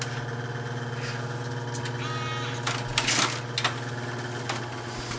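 A steady low mechanical hum runs throughout, with scattered clicks and knocks. The loudest knock, about three seconds in, is the hotel room door being pushed open. A brief high pitched sound comes a little past one and a half seconds in.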